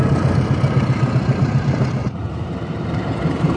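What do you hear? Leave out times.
A passing train heard close up: wheels clattering over the rails with a diesel locomotive running, in several clips joined by abrupt cuts.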